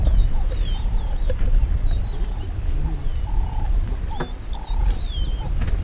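Lions feeding on a wildebeest carcass, with two sharp cracks of crunching bone, about four and five and a half seconds in. Over a low rumble, birds chirp again and again in short high gliding notes.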